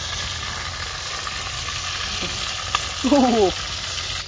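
Chicken pieces sizzling and frying in a clay pot over a wood fire, a steady hiss, with a wooden spatula stirring and one light tap about three seconds in. Just after, a man's voice gives a short falling exclamation.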